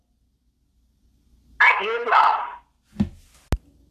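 Silence, then about two seconds in a short spoken reply lasting about a second, followed by a soft thump and a single sharp click near the end.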